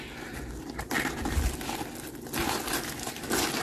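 Nylon fabric and webbing of a placard's magazine pouches rustling and scuffing as hands open and handle them, with a few faint scattered knocks.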